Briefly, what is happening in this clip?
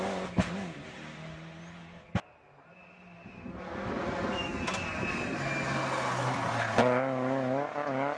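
Rally cars driven flat out through a bend, one after another in four short passes, each cut off abruptly. The engines rev high, and their pitch rises and drops with gear changes and lifting off.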